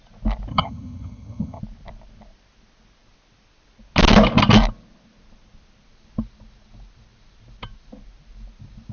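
Shotgun fired at a duck overhead, picked up by a camera mounted on the gun: a blast about four seconds in, loud enough to clip, followed about half a second later by a second report. Light knocks and clicks from handling the gun before and after.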